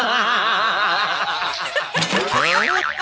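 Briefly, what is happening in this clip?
Laughter in rising and falling peals.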